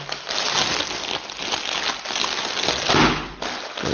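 Clear plastic packaging around a folded dress piece crinkling and crackling as hands press and work it open, with one sharp, louder crackle about three seconds in.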